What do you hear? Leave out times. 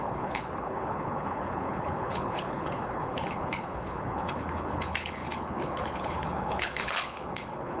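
Scattered sharp plastic clicks and handling noises from a wheelchair joystick's plastic housing being prised apart and turned in the hands, over a steady background hiss.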